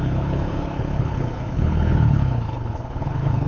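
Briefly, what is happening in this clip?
Motorcycle engine pulling away and accelerating under the rider.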